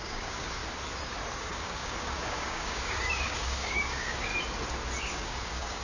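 Outdoor garden ambience: a steady hiss of background noise over a low rumble, with a few short, faint bird chirps partway through.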